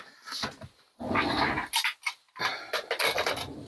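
A dog making rough, low vocal sounds in three bursts of about a second each.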